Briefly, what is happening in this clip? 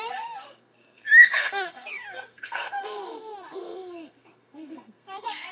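A baby laughing in short repeated bursts, mixed with a toddler's high-pitched vocalising.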